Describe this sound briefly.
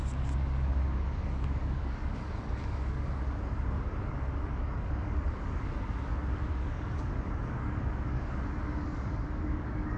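Outdoor city ambience: a steady low rumble and hiss of distant road traffic.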